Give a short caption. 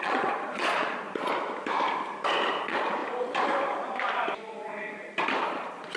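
Tennis rally.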